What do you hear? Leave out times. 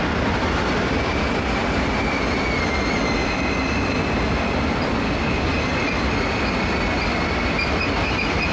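Trains moving slowly through a station.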